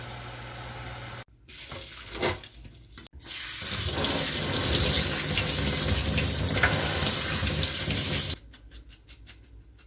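Kitchen tap running hard over boiled soybean sprouts in a stainless mesh strainer in a steel sink: a cold-water rinse to keep them crisp. The water stops near the end and the strainer is shaken to drain, a quick rattling of about five shakes a second. A steady low hum comes first.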